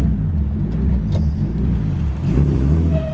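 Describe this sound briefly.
Car engine running with a heavy low rumble, heard from inside the car, building up as the car pulls away.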